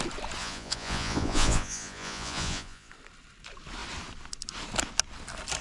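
Close handling noise from an angler working a baitcasting rod and reel: rustling clothing and knocks at first, then a run of sharp clicks in the second half.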